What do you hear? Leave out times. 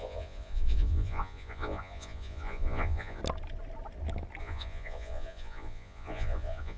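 Underwater ambience.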